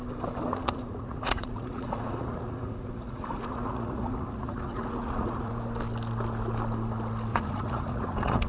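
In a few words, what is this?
engine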